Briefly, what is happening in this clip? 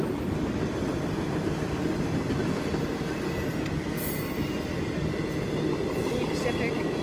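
Freight train cars, boxcars and autoracks, rolling past: a steady rumble of steel wheels on rail, with a faint, steady high wheel squeal running over it.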